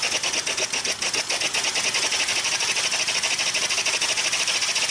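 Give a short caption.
Small single-cylinder lawn mower engine converted to run on compressed air, running fast with no muffler: a loud, rapid, even stream of hissing exhaust puffs.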